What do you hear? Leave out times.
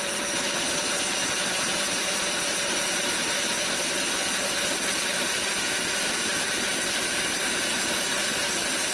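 VEVOR S3018 Pro desktop CNC engraver running while it engraves wood: its spindle motor gives a steady, even whirring hiss with faint constant tones.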